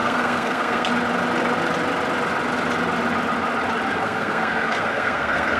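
Farm tractor's diesel engine idling steadily.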